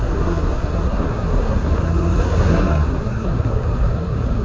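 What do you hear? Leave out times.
Small step-through motorcycle riding at a steady road speed: its engine running evenly under a constant rush of wind and road noise.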